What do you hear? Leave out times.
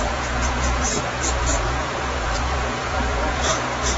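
Pencil sketching on sketchbook paper.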